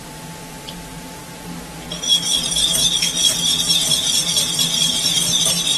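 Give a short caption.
Wire whisk beating egg yolks in a glass bowl.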